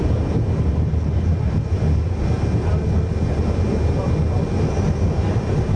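Wuppertal Schwebebahn suspension railway car running along its overhead rail, heard from inside the cabin: a steady low rumble with a faint, steady high whine.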